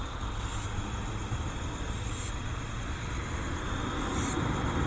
Beside the reservoir, traffic sound, Insect beeps, Dog Barking, Binaural recordings, Sony PCM D100+ Soundman OKM II
1 November 2017, 20:19